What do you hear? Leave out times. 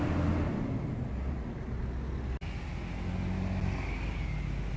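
Heavy diesel trucks driving past one after another, each one's engine rumble and tyre noise swelling and fading as it goes by, over steady road traffic.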